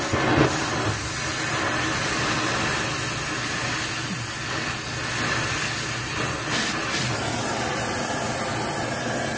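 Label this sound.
cutting torch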